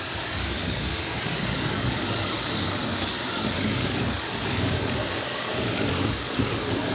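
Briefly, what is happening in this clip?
Shark Navigator Lift-Away Professional upright vacuum cleaner running steadily in canister mode, its motor and airflow hissing while the floor nozzle is pushed back and forth over a hardwood floor.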